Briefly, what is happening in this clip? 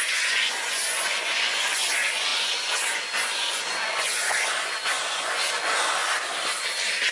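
Numatic Henry vacuum cleaner running, its hose nozzle drawing air with a steady hiss that wavers as it is worked along the car's seat and carpet.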